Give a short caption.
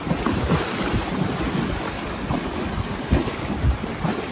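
Strong wind buffeting the microphone in uneven gusts, over the rushing noise of surf.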